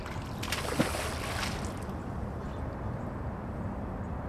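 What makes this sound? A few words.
fishing rod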